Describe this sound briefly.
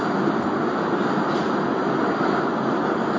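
New York City Subway E train running through a tunnel between stations.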